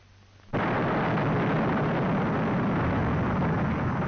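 A big gun proof-fired with an overcharge: a sudden blast about three-quarters of a second in, then a long, loud roar that begins to fade near the end.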